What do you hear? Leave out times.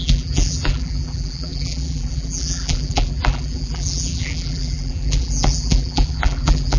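Cleaver chopping raw pork on a round wooden chopping block, mincing the meat.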